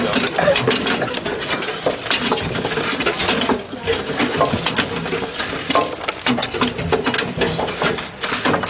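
Ash and clinker being raked out of a steam locomotive's cast-iron ash pan: a metal rake scraping, with ash and lumps of clinker clattering down onto the pile below in a steady run of rattles and clicks.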